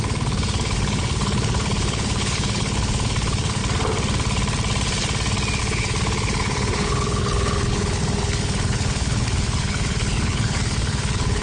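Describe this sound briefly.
Small motor running steadily, spinning the spiked threshing drum of a miniature DIY thresher as rice stalks are fed in.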